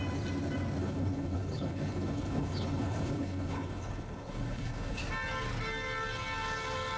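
Low, steady vehicle rumble, then a vehicle horn sounding from about four and a half seconds in. The horn is held for about two seconds, breaks off briefly and sounds again near the end.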